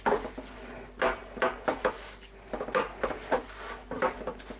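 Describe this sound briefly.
Dry rub being worked by a gloved hand into a whole pork neck in a stainless steel tray: irregular knocks and clatters of the meat and hand pressing and shifting against the metal tray.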